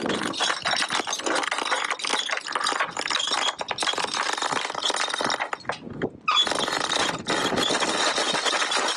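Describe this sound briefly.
Old galvanized anchor chain rattling and clinking continuously as it is pulled off the deck and piles up in a plastic crate.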